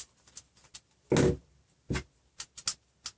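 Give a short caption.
Light clicks and ticks of a screwdriver working an M3 bolt in a plastic 3D-printed extruder body.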